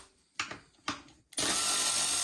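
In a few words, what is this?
cordless ratchet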